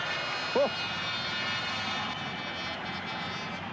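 Several speedway bikes' 500 cc single-cylinder engines running high and steady as the riders circulate after the finish of a heat, fading slightly toward the end.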